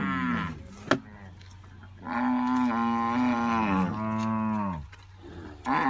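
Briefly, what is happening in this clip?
Cattle mooing over and over: long calls that rise and fall in pitch, several at times overlapping, with short lulls between some of them.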